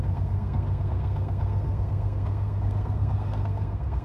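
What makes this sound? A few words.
bus engine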